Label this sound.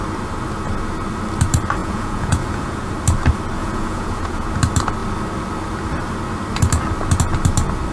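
computer mouse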